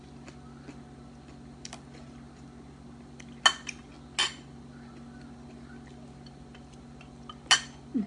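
Metal spoon clinking against a dinner plate while eating: three sharp clinks, a little under four seconds in, again about half a second later, and near the end, with a few faint taps between, over a faint steady hum.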